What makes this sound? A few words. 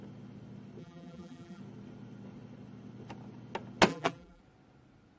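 cassette player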